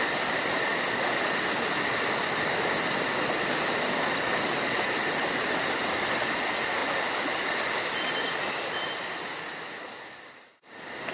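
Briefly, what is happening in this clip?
Crickets trilling steadily over the even rush of a creek.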